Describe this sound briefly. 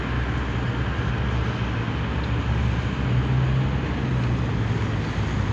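Tram close by, with a steady low hum over a haze of city traffic noise.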